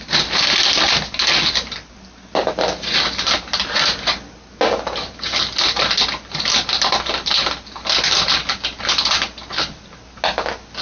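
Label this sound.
plastic wrapper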